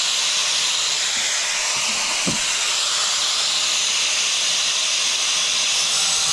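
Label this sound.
angle grinder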